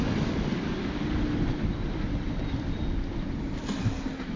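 Wind buffeting the microphone and breaking waves rushing along a sailing yacht's hull as she drives through rough seas, as a steady, loud, low roar.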